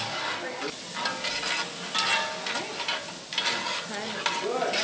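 Diced onions, peppers, celery and garlic sizzling in a cast-iron skillet while a metal spoon stirs them, with several scraping strokes against the pan. The vegetables are sautéing and starting to caramelize.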